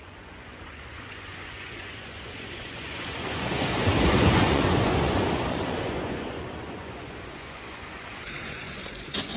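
Surf breaking on a shingle beach, with one wave swelling to a peak about halfway through and slowly washing away, under a light wind. Near the end come a few sharp knocks and clicks as the camera is handled.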